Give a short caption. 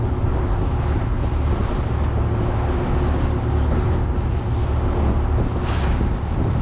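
Wind buffeting the microphone on the open deck of a small car ferry underway, with a heavy low rumble, over the steady hum of the ferry's engine and water washing past the hull.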